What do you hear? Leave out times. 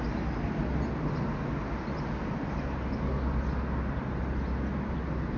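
Steady outdoor background noise with a low rumble that comes and goes, and a few faint high ticks over it.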